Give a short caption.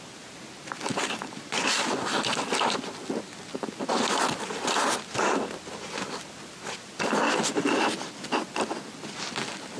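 Hot Wheels '68 El Camino die-cast toy car pushed by fingers across a hard surface, its small plastic wheels rolling and scraping with faint handling rubs and clicks, in three short bouts.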